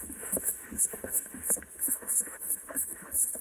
Utena, Lithuania, Kloviniai lake underwater
Hydrophone recording in Kloviniai lake. And soon there will be another landscape because our city council decided to drain the water in the lake for the reason of dam repair...
Utenos rajono savivaldybė, Utenos apskritis, Lietuva, 21 June 2021